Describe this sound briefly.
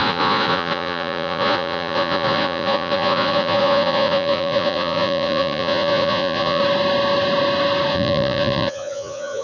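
Plastic pipe extrusion line running: a steady machine drone of motors and cooling blowers with several steady whining tones.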